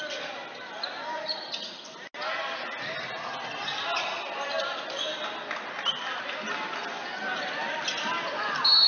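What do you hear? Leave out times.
Gymnasium crowd noise from spectators chattering and calling out during a basketball game, with a basketball dribbling on the hardwood court.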